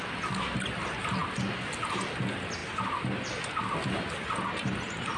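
Close-up eating sounds of people eating rice with their fingers from steel plates: chewing and squishing of rice and curry, over a steady background noise. A short higher-pitched sound repeats regularly, a little more than once a second.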